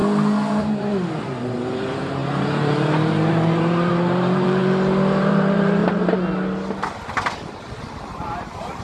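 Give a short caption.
Drag-race cars' engines revving hard.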